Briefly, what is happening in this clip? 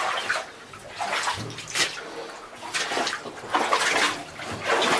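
A caver clambering through a tight rock passage: irregular scraping, rustling and knocking of clothing and gear against the rock, coming in uneven bursts.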